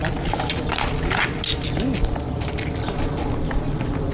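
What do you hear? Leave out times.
Outdoor ball hockey on asphalt.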